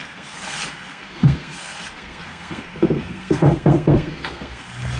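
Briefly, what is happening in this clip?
Bristle brush stroking and dabbing oil paint onto a stretched canvas on an easel.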